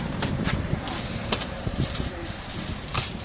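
Plastic pallet wrap crinkling and rustling as it is handled, with a few sharp crackles, over a low steady rumble.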